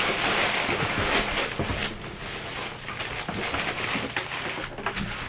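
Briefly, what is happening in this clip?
Handling and opening of a shrink-wrapped cardboard box, with scattered taps and rustles.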